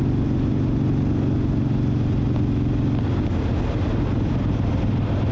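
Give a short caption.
Harley-Davidson V-twin motorcycle engine running at cruise through an aftermarket slip-on muffler, with wind and road noise, its note shifting a few times as the speed changes.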